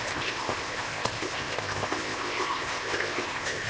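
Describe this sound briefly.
Steady rush of flowing river water.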